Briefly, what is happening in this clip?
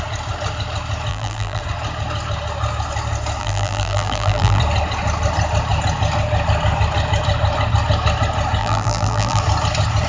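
New Holland combine harvester's diesel engine running steadily while its unloading auger discharges rice grain into a truck, a continuous low drone that swells a little now and then.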